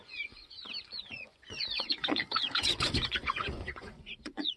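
Chickens crowding into their coop: many short, high, falling chirps and peeps, with a louder stretch of rustling and scuffling about two seconds in as the birds jostle at the doorway.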